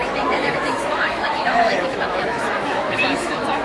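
Chatter of many overlapping voices in a crowded hall, with no single speaker standing out.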